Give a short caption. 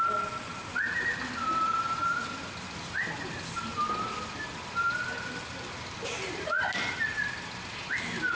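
A person whistling a tune.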